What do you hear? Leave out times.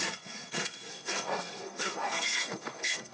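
Woodworking by hand: a hammer striking a chisel into a wooden plank in sharp knocks, and a wooden hand plane rasping along a board in several strokes, shaving off curls of wood.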